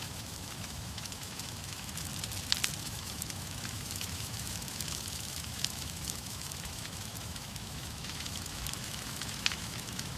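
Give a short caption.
Large brush pile of broken tree limbs burning: a steady low rumble of flames with a hiss and scattered sharp pops and crackles.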